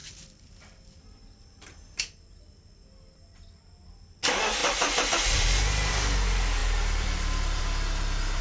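A short sharp click about one and a half seconds in; then, about four seconds in, a BMW E36's M43 four-cylinder engine cranks briefly, catches and settles into steady running.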